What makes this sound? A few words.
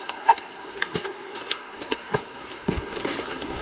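wood fire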